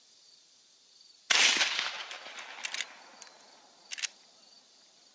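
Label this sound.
rifle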